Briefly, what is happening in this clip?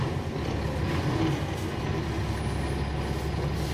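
Cummins ISL9 diesel engine of a NABI 40-SFW transit bus running, heard from inside the bus as a steady low drone that shifts slightly in pitch a few times.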